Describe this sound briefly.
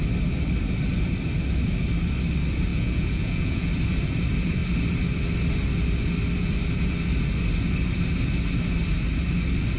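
Jet airliner cabin noise heard from a window seat: the steady rumble and roar of the engines and rushing air, even throughout, with a faint steady hum above it.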